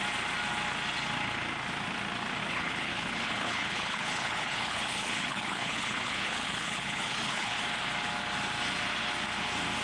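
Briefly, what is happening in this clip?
Eurocopter EC155 twin-turbine helicopter running loud and steady: a constant turbine whine over fast rotor pulsing.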